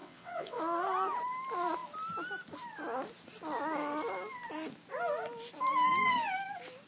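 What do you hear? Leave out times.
A litter of newborn Doberman pinscher puppies squeaking and whimpering, with many short, high cries overlapping one another without pause.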